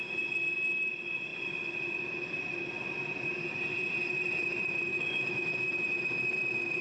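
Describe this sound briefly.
Steel wheels of a long string of coal hopper cars squealing against the rails as the train rolls through a sharp curve: a steady high-pitched squeal over a continuous rumble.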